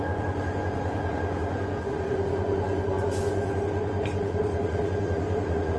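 Diesel locomotive engine idling with a steady low throb; a higher steady tone joins about one and a half seconds in and the sound grows slightly louder. A brief hiss comes about halfway through.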